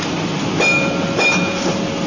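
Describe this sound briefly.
Ex-Melbourne W2-class electric streetcar running along its track, heard from its front end.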